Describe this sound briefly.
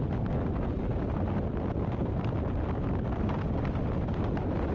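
A car driving at a steady pace: constant wind noise on the action camera's microphone over a low road rumble, without change.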